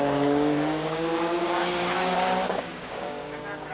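Porsche 956 race car's twin-turbo flat-six engine running hard as the car pulls away through a corner, its pitch rising slowly. Near three seconds in the sound cuts off abruptly and a quieter, fading engine note follows.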